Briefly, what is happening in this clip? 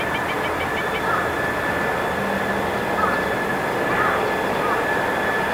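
Steady airfield background noise: a constant rushing with a steady high whine.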